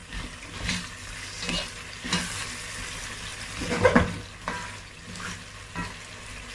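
A spatula stirring fried fish pieces in a thick tomato sauce in a pot, the sauce sizzling. It makes irregular scrapes and knocks against the pot, the loudest a little past halfway, and grows quieter near the end.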